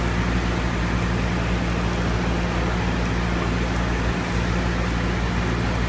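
A steady low hum with a hiss over it. No handling sound stands out above it.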